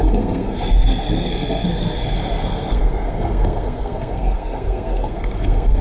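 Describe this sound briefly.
A scuba regulator breathing cycle heard underwater.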